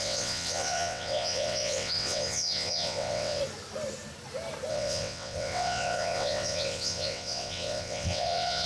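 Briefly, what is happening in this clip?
Birdsong from several birds.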